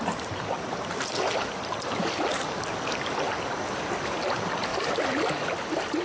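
Water lapping and splashing against a canoe on a lake, with small drips and gurgles.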